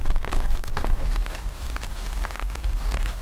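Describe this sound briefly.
Fingers rubbing and scratching the faux-fur cover of a homemade binaural microphone right at the capsule.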